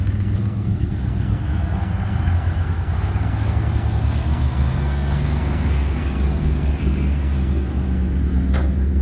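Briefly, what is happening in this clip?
A classic car's engine idling close by with a loud, low exhaust rumble, its pitch rising and falling slightly a few times as it is blipped.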